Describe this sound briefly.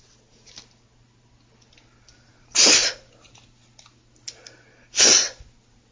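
Three short, sharp, breathy puffs from a person, like sneezes.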